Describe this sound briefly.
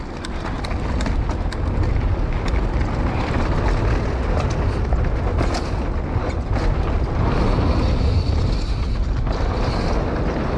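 Wind buffeting the action camera's microphone as a Scott Gambler downhill mountain bike runs fast down a dirt trail, with tyre noise and sharp clicks and rattles from the bike over the ground.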